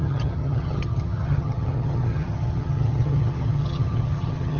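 Steady low mechanical hum, like a motor running. Two soft thumps and a few faint metal clicks from grill tongs, the clearest near the end.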